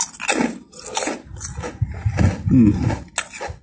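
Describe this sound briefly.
Potato snack chips crunched and chewed up close, with sharp cracks at an irregular pace.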